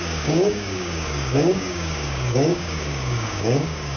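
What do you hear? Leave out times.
BMW S54 3.2-litre straight-six in a Dax Rush kit car making a full-throttle power run on a rolling-road dyno.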